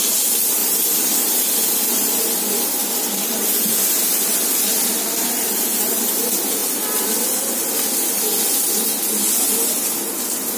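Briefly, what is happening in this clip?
Paneer tikka skewers sizzling steadily on a hot griddle over a gas flame, with an occasional light knock as the skewers are turned.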